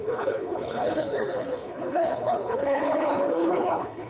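Several people talking at once, their voices overlapping in a heated exchange.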